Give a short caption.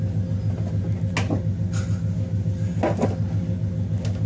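A steady low mechanical hum, with a few sharp clicks and knocks scattered through it.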